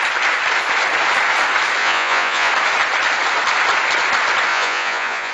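Audience applauding in a steady round of clapping that fades out near the end.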